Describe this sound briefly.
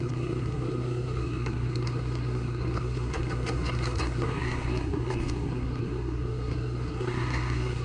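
Small off-road vehicle engine, most likely an ATV, running as it rides on gravel, its pitch rising and falling with the throttle.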